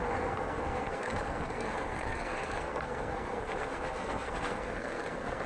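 A bicycle rolling over a brick-paved street: a steady rumble of tyres on the pavers, with a few light clicks and rattles from the bike.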